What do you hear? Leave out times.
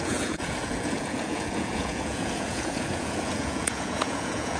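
Small spring creek running steadily over a shallow riffle.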